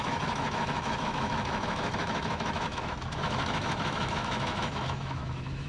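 Electric ice-shaving machine running, its blade grinding a block of ice into shaved ice for gola ganda, with a steady whine; it cuts off about five seconds in, leaving a low hum and short repeated beeps.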